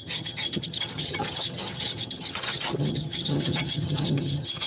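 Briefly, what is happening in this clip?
A hand tool scraping and rasping on the metal parts of a Toyota HiAce rear drum brake, with the drum off, in a dense run of fast scratchy strokes.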